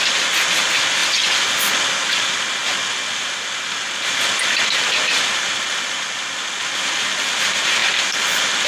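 Pastry brush spreading melted butter over a dry sheet of warqa (brick) pastry: a steady soft rustling swish with a few light ticks and crinkles.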